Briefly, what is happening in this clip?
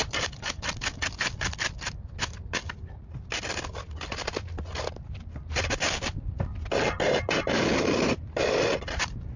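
Repeated short, irregular scraping strokes of a tool working soil against pavement.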